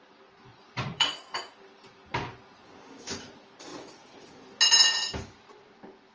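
Kitchen dish and cutlery handling: a plate set down on a stone countertop, cupboard and drawer knocks, and cutlery clinking in a plastic drawer organiser. The loudest clatter, with a metallic ring, comes about five seconds in. A faint steady hum runs underneath.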